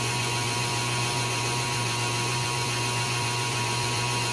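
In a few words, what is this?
electrical hum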